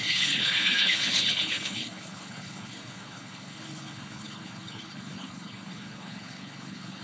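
A horse whinnies once for about two seconds at the start, a high, quavering call, followed by a steady low hum.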